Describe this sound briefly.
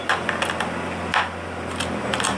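Scattered small sharp clicks and taps of tiny screws and a precision screwdriver against a MacBook's aluminium case as the screws are taken out.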